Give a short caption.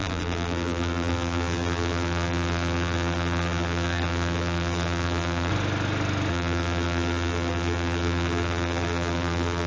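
Mountfield SP470 lawnmower's four-stroke petrol engine pull-started: a short burst of firing.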